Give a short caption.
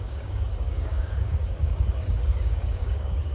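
Steady high-pitched insect chirring, like crickets, over a low steady rumble.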